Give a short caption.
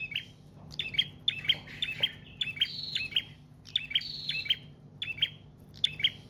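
Caged prenjak trotol singing continuously.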